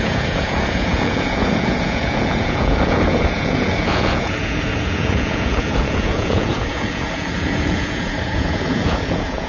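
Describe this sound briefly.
A vehicle engine running steadily, with wind rumbling on the microphone.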